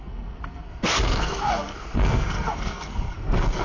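A car crashing into the back of a truck, heard from inside the car: three loud crashing impacts, the first about a second in, then one about every second and a quarter.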